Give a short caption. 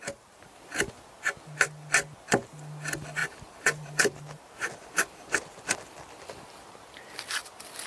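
A large framing chisel paring and scraping wood out of a joist pocket in a log.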